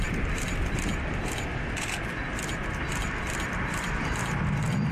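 JR Hokkaido KiHa 54 diesel railcar running toward the listener on a curve, a steady rumble with a run of sharp clicks over it. A low engine hum swells about four and a half seconds in as it draws closer.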